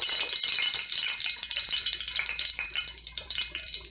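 Hot oil in a cast iron skillet sizzling and crackling where drops of water have been dropped in, thinning out about halfway through: the spitting shows the oil is hot enough to brown flour.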